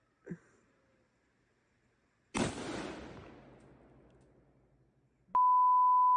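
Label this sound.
rifle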